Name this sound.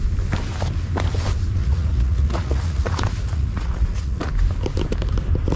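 footsteps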